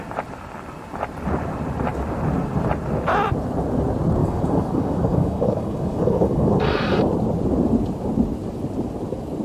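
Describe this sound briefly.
Thunderstorm.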